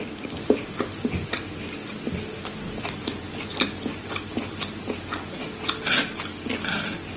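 A person chewing fried chicken and rice eaten by hand: soft, irregular mouth clicks and smacks, with two brief hissing sounds a little past halfway.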